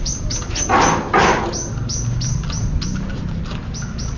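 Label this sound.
bird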